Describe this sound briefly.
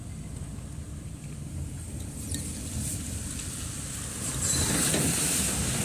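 Steady low rumble of a car driving slowly on a wet street, heard from inside the cabin.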